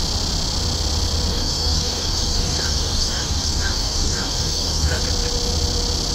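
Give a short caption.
Steady chorus of crickets or similar insects in the grass.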